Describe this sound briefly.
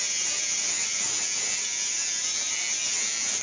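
Angle grinder cutting and grinding steel auger blades: the warped blades are being cut out and their edges ground down.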